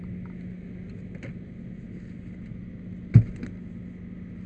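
A steady low engine hum, with one sharp, loud clunk a little past three seconds in and a lighter knock just after it.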